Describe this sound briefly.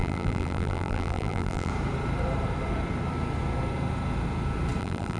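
R68-series subway train standing in the station with a steady low hum and rumble.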